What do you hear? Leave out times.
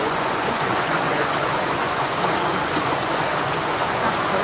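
Shallow creek water running steadily over gravel and rocks, a continuous even rush.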